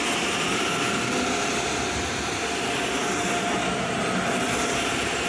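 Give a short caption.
Proscenic P11 cordless stick vacuum-mop switched on.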